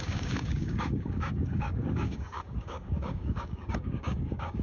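A swimming dog panting hard in quick, even breaths, about three a second, over a steady low rumble.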